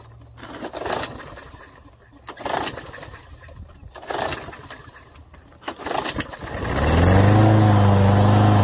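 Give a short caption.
Troy-Bilt push mower's engine being pull-started.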